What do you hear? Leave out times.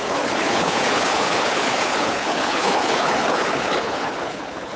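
Water washing against the harbour shore.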